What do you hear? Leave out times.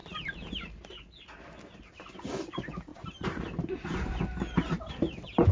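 Young chickens clucking and cheeping in a coop, many short falling calls overlapping.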